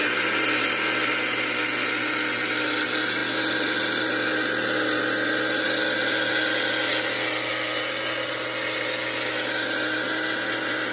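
Mainstays personal blender's 220-watt motor running steadily at full speed, blending pomegranate into a smooth liquid while its power button is held down.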